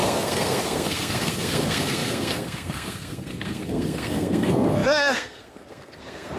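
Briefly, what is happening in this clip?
Wind rushing and buffeting over the microphone of a skier's body-worn camera during a fast downhill run, mixed with the hiss of skis sliding on snow.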